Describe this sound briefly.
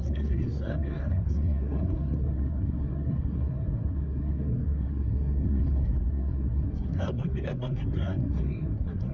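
Steady low road and engine rumble inside a moving car's cabin.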